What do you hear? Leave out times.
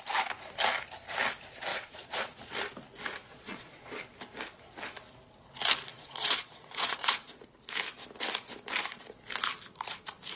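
Close, loud crunching and chewing of a big mouthful of Blue Takis rolled tortilla chips.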